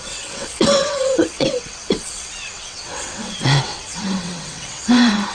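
A sick, dying woman coughing: three sharp coughs in quick succession about a second in, then two weaker coughs later on with a low, falling moan between them.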